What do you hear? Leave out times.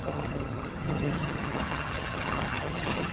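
Wind buffeting the microphone over water splashing and lapping around a kayak.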